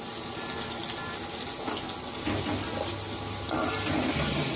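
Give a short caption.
Cubed potatoes sizzling in hot mustard oil in a metal kadai, with a flat metal spatula scraping and knocking against the pan a few times as they are stirred and lifted out.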